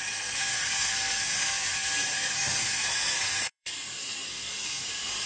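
A steady, even hiss, broken by a brief dropout about two-thirds of the way in.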